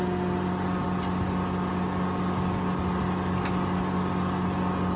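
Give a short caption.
Corley circle sawmill running steadily, its power unit and spinning circular blade making a constant drone at an unchanging pitch.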